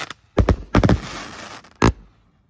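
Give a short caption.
A 68-shot consumer firework cake firing.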